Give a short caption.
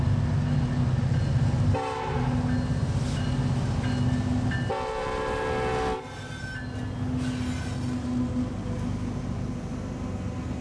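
Norfolk Southern EMD SD70ACE diesel locomotive approaching with a steady low engine rumble.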